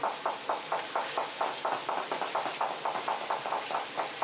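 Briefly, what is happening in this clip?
Water running and spilling over the rim of a large kettle as raw pork belly strips are rinsed by hand.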